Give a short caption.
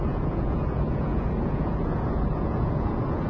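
Steady road and engine noise of a car driving on a paved road, heard from inside the car: an even low rumble of tyres and engine.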